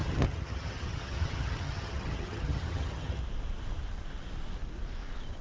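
Wind buffeting the microphone of a camera carried by a skier moving downhill: a loud, gusty rumble. A single sharp click about half a second in.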